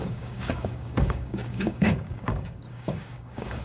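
Cardboard shipping box being handled as a shoebox is lifted out of it: cardboard rustling and several knocks, the loudest a sharp knock about two seconds in.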